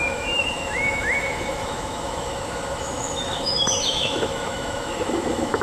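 Forest ambience: birds calling in short whistled notes, some rising, over a steady high insect drone, with a few short sharp snaps about five and a half seconds in.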